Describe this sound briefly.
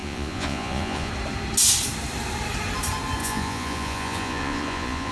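Sliding passenger doors of a Sydney Trains Tangara electric train closing, over the steady hum of the stationary train.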